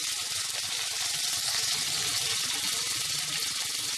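Onion chunks and whole spices sizzling steadily in hot oil in a kadhai.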